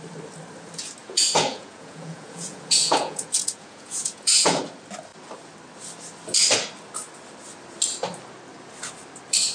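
Footsteps: a child's shoes scuffing and tapping on a concrete floor, irregular sharp scuffs about every second or so.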